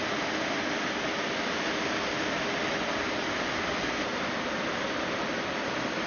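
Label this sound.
jet engine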